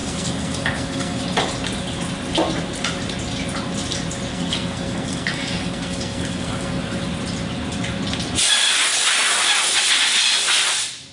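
Steady machine-shop hum with light metallic clicks of parts and the vise being handled on a Haas CNC mill's table. About eight and a half seconds in, a loud rushing hiss runs for a couple of seconds and cuts off sharply.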